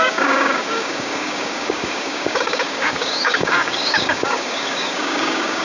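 Gentoo penguins calling: a fast string of short, repeated nasal notes that fades out about a second in, then a few sharper, higher calls and clicks between about two and a half and four and a half seconds in.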